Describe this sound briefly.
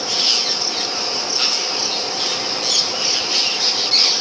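Indian ringneck parakeet chattering steadily in high notes.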